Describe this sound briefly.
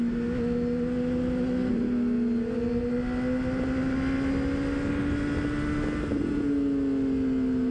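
Motorcycle engine running at a steady cruising speed, its note rising and falling gently as the revs change, over heavy wind rush.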